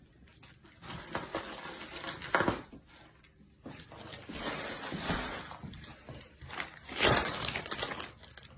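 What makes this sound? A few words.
cat tunnel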